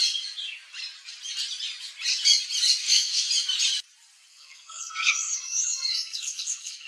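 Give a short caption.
Yellow-faced parrots calling.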